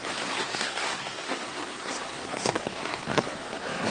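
Low, steady hiss of a hall's background noise with a few faint clicks from the Subbuteo game as figures are flicked at the ball.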